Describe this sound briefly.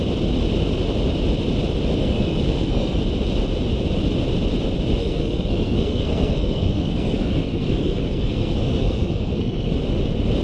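Wind buffeting the microphone of a camera mounted outside on a Volkswagen Polo 9N3, over the car's steady road and engine rumble as it drives at low speed.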